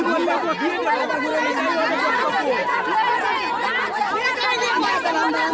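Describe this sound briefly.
Several women talking over one another at once, with no single voice clear and no pause.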